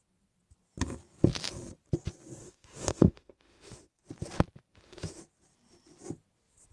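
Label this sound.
thumps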